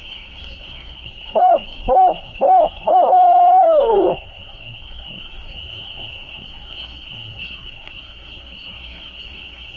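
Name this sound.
owl call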